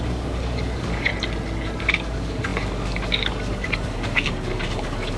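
Close-up chewing of lobster meat, with wet mouth smacks and clicks about once a second.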